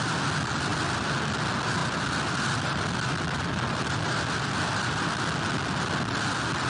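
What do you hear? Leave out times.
Steady, unbroken noise of hurricane wind and rain with heavy surf, loud and even throughout.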